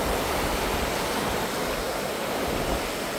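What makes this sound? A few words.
river rapids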